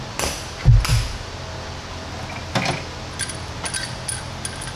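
Metal tools being handled: a few knocks and a dull thud about a second in, then a run of light metallic clinks near the end, over a steady background hum.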